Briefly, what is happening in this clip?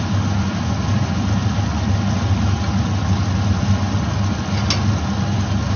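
Chicken adobo in coconut milk simmering in a stainless-steel pot on a gas burner: a steady bubbling hiss over a low hum, stirred now and then with a wooden spoon.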